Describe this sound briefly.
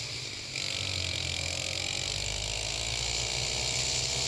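Go-kart engine running hard on track, its pitch falling and climbing again several times as it slows for corners and accelerates out, over a steady rushing hiss.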